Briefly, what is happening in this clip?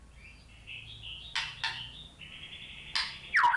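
White-rumped shama (murai batu) singing.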